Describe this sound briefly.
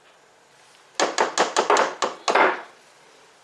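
A spatula rapped against the rim of a mixing bowl to knock batter off it.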